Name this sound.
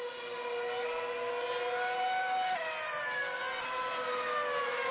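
race car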